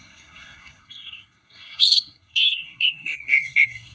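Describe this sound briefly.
Male cucak ijo (greater green leafbird) singing loudly in rapid runs of varied chirps, quick falling trills and fast clicking notes, broken by short pauses.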